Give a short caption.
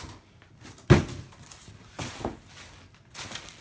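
Cardboard boxes being handled.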